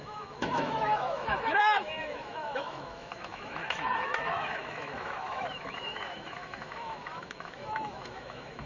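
Scattered shouts and calls from soccer players and sideline onlookers during play, with one loud, short shout about one and a half seconds in.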